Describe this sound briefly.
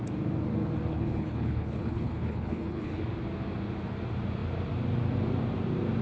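Engine drone of a passing vehicle.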